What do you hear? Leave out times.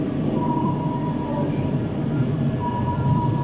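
Steady low rumbling room noise.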